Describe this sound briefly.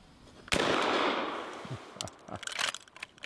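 A single shot from a Spencer repeating rifle.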